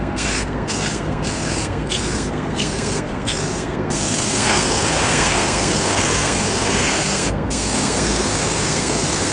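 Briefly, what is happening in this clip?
Airbrush spraying paint in many short bursts.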